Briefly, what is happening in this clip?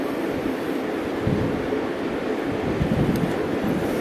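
Mountain bike rolling at speed on asphalt, giving a steady tyre hum.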